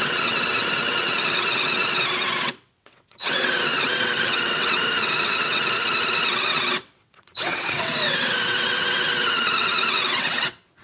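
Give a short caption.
TackLife 20 V cordless drill boring a 5/8-inch spade bit into a wooden board: a steady motor whine whose pitch sags after each restart.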